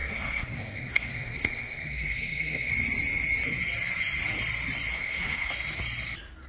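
Steady, high-pitched drone of forest insects, with a few faint clicks over it; it cuts off suddenly about six seconds in.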